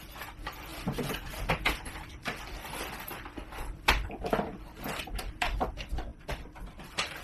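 Scattered clicks, taps and rustling as gear, packets and small bottles are handled and set down on wooden tables, with a few sharper knocks about three and a half seconds in and around four and a half to six and a half seconds in.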